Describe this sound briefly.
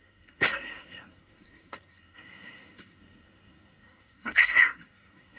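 Cats play-fighting.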